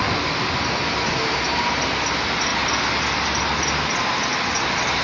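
Steady road-traffic noise from cars driving along the road below, with a deeper rumble from about one to three and a half seconds in.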